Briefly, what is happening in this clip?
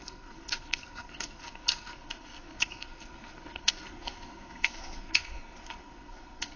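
Close-miked eating of a fried-chicken and rice meal.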